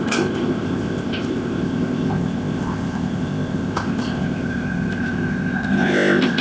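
High-heat gas wok burner running steadily under a steaming wok, with a metal ladle clinking and scraping against the wok now and then, several times close together near the end.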